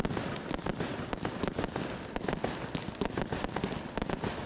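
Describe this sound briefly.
Fireworks display: a dense, continuous series of bangs and crackle as shells launch and burst.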